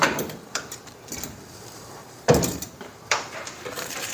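Clicks and clunks of a Garmin Force trolling motor bow mount being handled and its arm moved, with a loud knock about two and a half seconds in and a lighter one just under a second later.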